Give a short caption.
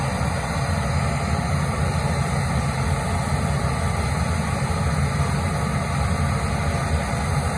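Steady, loud engine drone with a heavy low rumble and a hiss over it, unchanging throughout.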